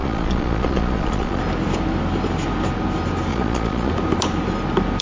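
A few sharp clicks, the two loudest about four and five seconds in, from a hand working a control on the chassis of a vintage Admiral portable tube TV that will not power up. A steady low hum runs underneath.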